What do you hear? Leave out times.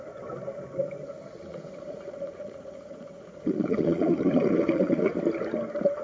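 Scuba diver breathing through a regulator underwater.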